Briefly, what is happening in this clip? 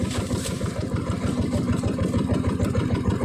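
A small boat engine running at idle with a rapid, steady chugging beat.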